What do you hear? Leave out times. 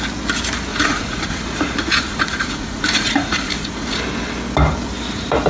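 Riced cabbage being scraped and tipped out of a plastic food-processor bowl into a cloth-lined bowl.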